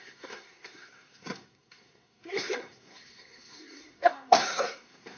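Short, irregular bursts of a boy's voice, laughing and coughing, the loudest burst about three-quarters of the way through.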